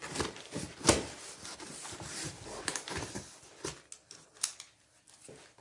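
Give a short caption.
Cardboard box being cut open with scissors: blades snipping and scraping along the taped flaps, cardboard tearing and rustling as the flaps are pulled back, with scattered sharp knocks and clicks.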